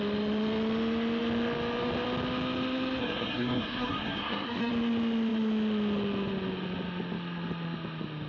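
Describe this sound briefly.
Motorcycle engine heard on board while lapping a race track, its pitch falling and rising with the throttle through corners.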